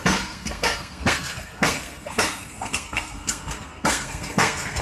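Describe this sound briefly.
Passenger train coaches rolling past as the train pulls out, their wheels click-clacking over the rail joints. The clicks come faster and the rumble grows louder as the train gathers speed.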